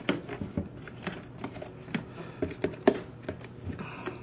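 Scattered light clicks and knocks of hard plastic as a BMW S1000RR airbox is handled, its cover clamps worked and the stock paper air filter lifted out of the housing.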